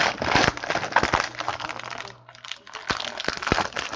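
Foil wrapper of a trading-card pack crinkling as it is torn open and handled by hand, with a brief lull about two and a half seconds in.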